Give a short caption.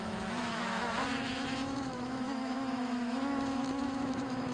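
Hubsan H109S X4 Pro quadcopter's motors and propellers whining steadily, picked up by its own onboard camera.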